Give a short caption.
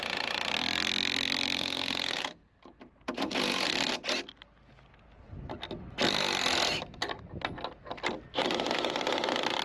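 A hammer striking bolts in a steel post bracket.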